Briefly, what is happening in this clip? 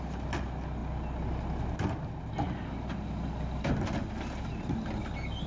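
Mack MR rear-load garbage truck's diesel engine revving up and falling back several times, as it does when driving the rear packer, with recyclables clattering and knocking into the hopper in between.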